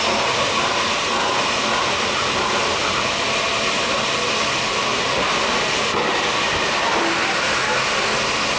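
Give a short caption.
Three-cylinder LNER Peppercorn A1 Pacific steam locomotive 60163 Tornado running slowly past, its cylinder drain cocks hissing steam.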